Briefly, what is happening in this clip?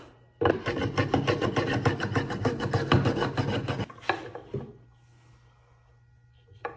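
Japanese kanna (wooden hand plane) being adjusted by hand: a couple of sharp hammer taps on the plane.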